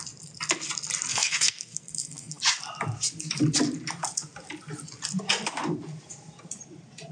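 Scattered clicks, rustles and small clatters of objects and papers being handled close to a microphone at a meeting table, over a faint low hum.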